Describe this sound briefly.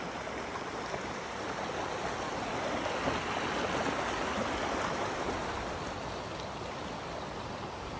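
Stream water at the Bosna river's spring rushing steadily.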